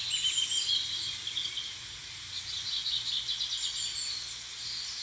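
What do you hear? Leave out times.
A chorus of small birds chirping and twittering, with many short high calls and quick rising and falling whistles overlapping.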